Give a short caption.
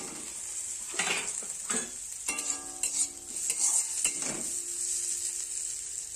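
Metal spatula scraping and stirring diced potatoes and carrots as they fry in an aluminium kadai, over a steady sizzle.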